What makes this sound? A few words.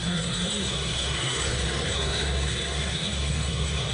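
alarm siren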